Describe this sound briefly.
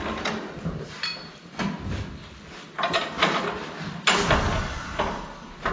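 Ratchet wrench clicking in spurts as bolts are loosened on a tractor's steel front frame, with knocks and clanks of steel parts being handled.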